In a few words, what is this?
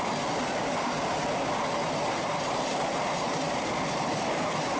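train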